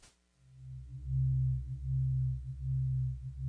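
A low, steady-pitched tone repeating in even pulses about every three-quarters of a second, starting about half a second in after the sound cuts out.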